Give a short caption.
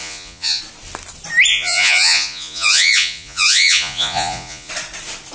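Indian ringneck parakeet making high, squeaky calls that rise and fall in arches.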